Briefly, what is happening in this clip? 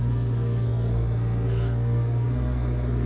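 Diesel engine of a compact earthmoving machine running steadily at constant revs.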